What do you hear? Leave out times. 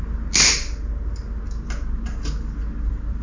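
Pliers working a new steel cotter pin over the foot-peg pin.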